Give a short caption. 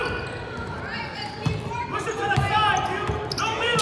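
A basketball dribbled on a hardwood gym floor, with sharp bounces over a steady murmur of players' and spectators' voices echoing in a large gym.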